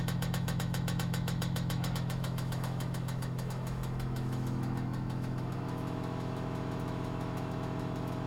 from/behind window, Mladinska, Maribor, Slovenia - grater touching glass pot, electric oven with ventilator, apple pie
15 April, 19:49